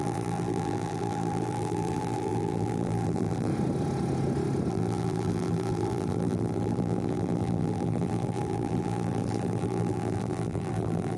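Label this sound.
outboard motor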